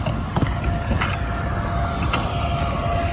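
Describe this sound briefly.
Steady low outdoor background rumble.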